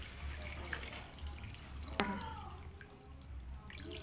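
Water pouring in a steady stream from a jug into a wok of raw chicken pieces and spice paste, splashing as the pan fills. One sharp clink about two seconds in.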